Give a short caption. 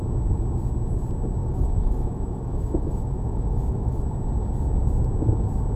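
Steady low rumble of a car's engine and tyres on the road, heard inside the cabin while driving, swelling a little now and then, with a faint thin high whine held throughout.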